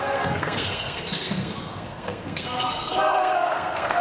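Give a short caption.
On-court sound of a basketball game in a large hall: the ball bouncing on the hardwood floor in short, sharp knocks, with players and coaches calling out and echoing through the gym.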